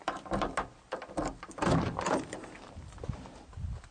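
Cab door of a Hyundai Robex 14-tonne excavator being unlatched and swung open: a few separate clicks and knocks from the handle, latch and door.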